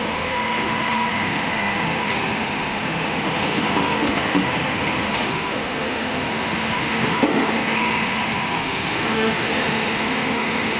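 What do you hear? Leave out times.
Injection moulding machine running with its cable tie mould clamped shut: a steady machine hum and factory noise, with a few scattered sharp knocks.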